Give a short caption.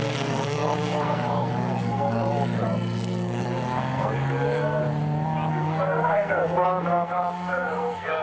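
Several folkrace cars' engines revving hard as they race on a dirt track, pitches rising and falling with throttle and gear changes.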